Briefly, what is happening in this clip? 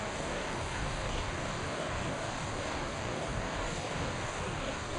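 Creek water rushing and splashing down a rocky cascade in a steady hiss.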